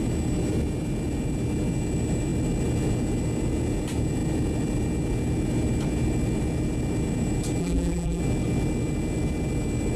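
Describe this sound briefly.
An MD-88's two rear-mounted Pratt & Whitney JT8D-219 turbofans running steadily at taxi power, heard inside the rear cabin: an even engine roar with a constant low hum and a thin high whine over it.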